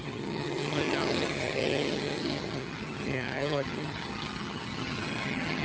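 Street traffic: engines of passing motorbikes, scooters and an auto-rickshaw running, with a person talking twice over the engine noise.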